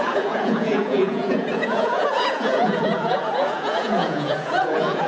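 A large audience laughing, many voices at once.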